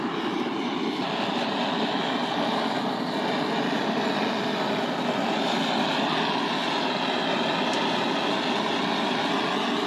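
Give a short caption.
Handheld gas blowtorch flame running steadily as it sears mullet roe on a wire rack: a loud, continuous hiss whose tone slowly wavers.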